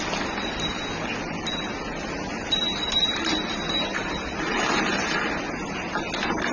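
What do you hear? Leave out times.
Small metal bells on a cow's neck collar jingling in a few short shakes as the cow moves its head while drinking from an automatic water bowl.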